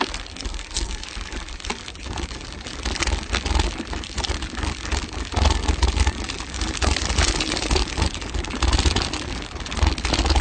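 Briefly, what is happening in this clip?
Mountain bike ridden fast over a dirt and dry-leaf forest trail: tyres crackling over leaf litter and the bike clattering and rattling over bumps in a constant run of irregular knocks, over a low rumble that swells and fades.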